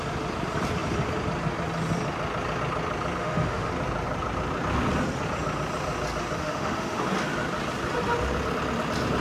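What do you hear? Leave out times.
Steady hum of engines and machinery.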